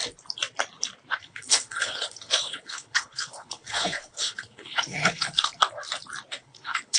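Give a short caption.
Close-miked eating: crisp fried fish crunching between the teeth, and wet chewing with many small mouth clicks. There are a few louder crunching bites spread through.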